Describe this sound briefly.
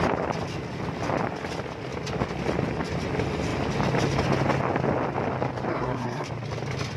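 Motorcycle engine running while riding along a road, with wind buffeting the microphone.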